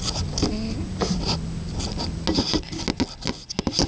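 Handling noise from the camera being moved and set at an angle: light rubbing and scraping, then a quick run of sharp clicks and knocks in the second half.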